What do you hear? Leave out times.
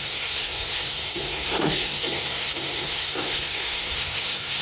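Chopped leafy greens sizzling in hot oil in a metal kadhai while a metal spatula stirs and scrapes them against the pan.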